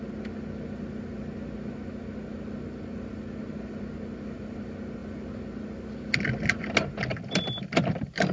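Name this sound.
car chime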